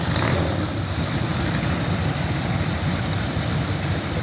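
Several vintage motorcycle engines idling together, a steady low, uneven throb.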